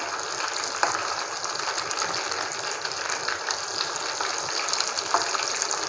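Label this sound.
deep frying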